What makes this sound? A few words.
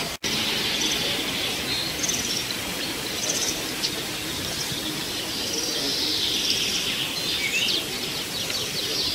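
bird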